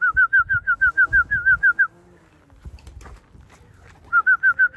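A rapid series of short, high whistled notes, about six a second, each falling slightly in pitch. A run of about two seconds is followed by a gap, then a second, shorter run near the end.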